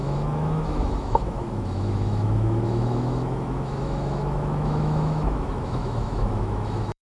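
Car cabin noise while driving, picked up by the dash cam's microphone: a low engine hum that rises in pitch twice as the car picks up speed, over steady tyre and road noise, with a single click about a second in. The sound cuts off suddenly near the end.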